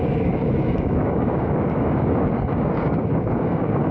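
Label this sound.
wind noise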